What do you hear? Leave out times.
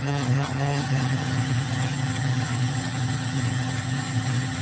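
Small personal blender motor running, blending a wet marinade of scallion, spices and oil.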